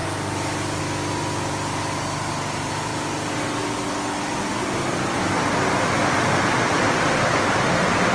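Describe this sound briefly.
Truck wash air-dryer blowers running.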